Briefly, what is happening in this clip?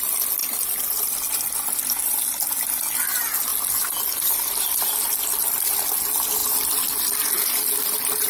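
Water in a small homemade fountain splashing and trickling steadily as several streams pour from cut plastic-bottle spouts into a shallow pool.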